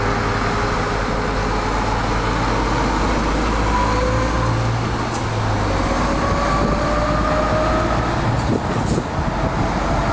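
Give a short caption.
Cab noise of a MAN TGS 35.510 truck on the move.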